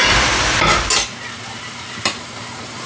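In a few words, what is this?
skillet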